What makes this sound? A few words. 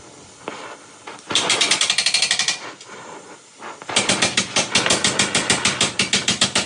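gas torch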